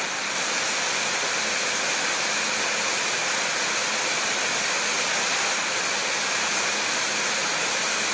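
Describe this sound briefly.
Heavy tropical rain falling steadily, an even hiss.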